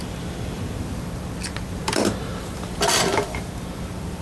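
Sharp metallic clicks about two seconds in, then a short metal clatter about a second later, as small hand tools and parts are handled against a steel amplifier chassis on a workbench.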